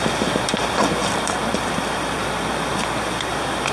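Steady hiss of a Jetboil MiniMo gas stove burning, with scattered sharp crinkles and clicks from a plastic food pouch being handled.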